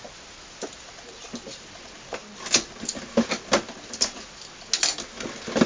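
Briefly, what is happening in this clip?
Cardboard kit boxes being handled and opened.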